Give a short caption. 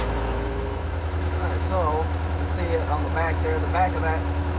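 Skid steer engine running steadily, heard from inside the operator's cab.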